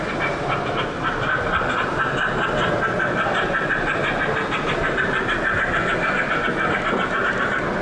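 Sound-fitted OO gauge model steam locomotive chuffing steadily from its onboard speaker, about four beats a second. The beats build up about a second in and stop near the end.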